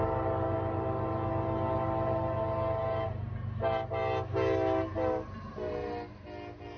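Diesel locomotive air horn sounding one long blast of about three seconds, then a run of shorter blasts. The pitch drops slightly about five and a half seconds in as the locomotive passes, and the horn fades toward the end.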